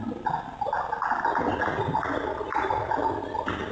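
Water slapping and splashing against the hull of a Hurricane 1000 RC yacht under sail, picked up by a camera mounted on the deck, with irregular taps and knocks.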